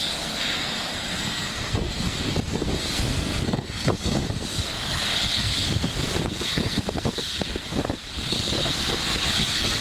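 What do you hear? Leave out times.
Eurocopter EC135 air ambulance helicopter idling on the ground before take-off: steady turbine whine with main-rotor and fenestron tail-rotor noise, with gusts of wind on the microphone.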